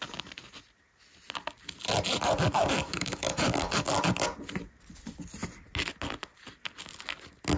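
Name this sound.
sanding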